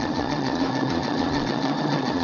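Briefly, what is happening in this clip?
Baby Lock Verve sewing machine stitching a decorative stitch, set wider and longer than default, through a quilt sandwich at a steady speed.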